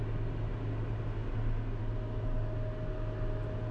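Tractor engine running at a steady speed while pulling trailers, with a constant low drone and a thin steady whine above it.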